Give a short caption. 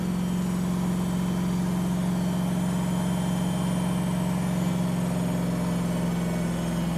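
Samsung eco bubble 7 kg front-loading washing machine on a high-speed spin, running loud with a steady low hum.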